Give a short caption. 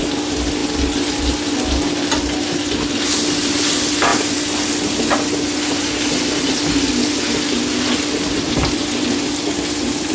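Chicken breasts sizzling as they fry in a skillet, with scattered sharp clicks of metal tongs against the pan as the pieces are turned.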